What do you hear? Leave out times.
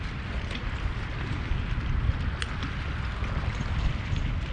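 Wind rumbling on the microphone, with scattered knocks and thumps of a large fish and a fish grip being handled on a plastic floating dock.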